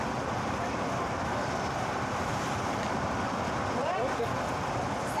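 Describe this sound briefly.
Steady city street traffic noise, with faint voices coming and going and a few sharp clicks.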